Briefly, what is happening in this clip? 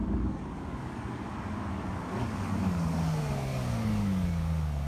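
Ferrari 458 Italia's 4.5-litre V8 running as the car approaches.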